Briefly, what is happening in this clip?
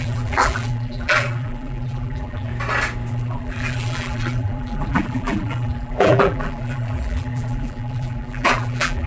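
A group of cats eating from a plastic feeding tray: soft wet lapping and chewing, broken by a handful of short sharp clicks and knocks against the tray.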